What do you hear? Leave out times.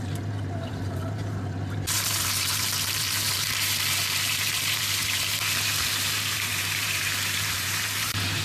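Oil and brown sugar heating in a non-stick pan over a steady low hum.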